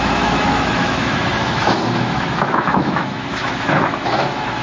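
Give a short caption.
Liebherr R930 crawler excavator's diesel engine running steadily as it works its hydraulics to swing and dig, its pitch rising and falling now and then under load.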